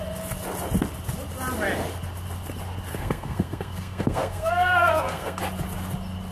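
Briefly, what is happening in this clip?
A horse galloping on grass.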